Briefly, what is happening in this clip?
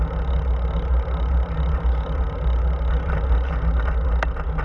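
Steady wind rush and low rumble on the microphone of a camera riding on a road bike, mixed with tyre noise on asphalt.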